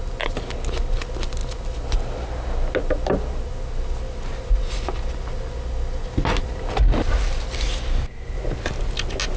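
Light clicks, taps and scrapes of small nail-art tools being handled during a manicure, with a louder knock about six and a half seconds in.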